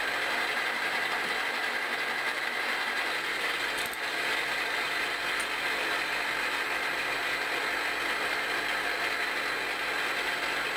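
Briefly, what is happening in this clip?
Milling machine spindle running with a Tapmatic 30X self-reversing tapping head, a steady mechanical whir of the spindle and the head's gears made up of several steady tones over a hiss. It starts abruptly and stays even throughout.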